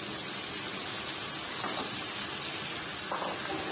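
Shrimp masala sizzling steadily in a hot frying pan as raw pumpkin pieces are dropped in, with a few sharp knocks of pieces landing about one and a half seconds in, three seconds in and near the end.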